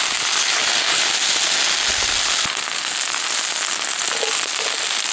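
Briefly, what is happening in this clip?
Food sizzling as it fries in a hot pan.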